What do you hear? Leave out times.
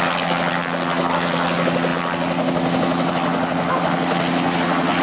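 Light helicopter coming in low and descending to land, its rotor and engine running with a steady, unbroken sound and a steady whine.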